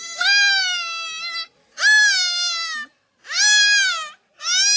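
Young goat kid bleating in distress while it is held down and castrated: four loud, high-pitched cries, each about a second long, rising and then falling in pitch.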